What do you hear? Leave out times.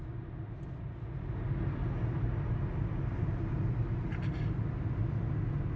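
Steady low rumble of a car driving at road speed, heard from inside the cabin: engine and tyre noise.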